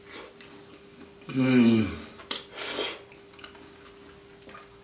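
A man chewing a mouthful of flaky meat pie, with a low hum of pleasure that falls in pitch about one and a half seconds in, followed by a couple of short chewing and crunching noises.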